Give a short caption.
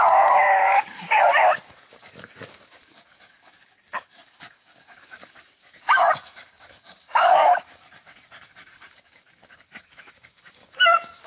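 Beagles baying in loud bursts.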